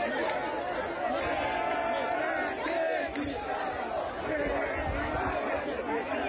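A crowd of children chattering and calling out over one another, many voices overlapping with no single speaker standing out.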